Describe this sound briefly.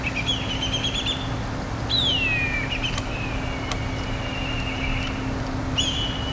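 Black kite calling several times, each call a whistle sliding down in pitch that runs into a quavering trill. A steady low hum runs underneath.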